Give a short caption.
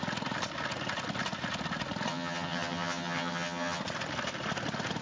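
Small vintage stationary engines running steadily with a rapid, even firing beat.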